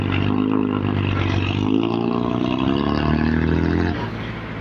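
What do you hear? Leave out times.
Diesel engine of a heavy dump truck running steadily.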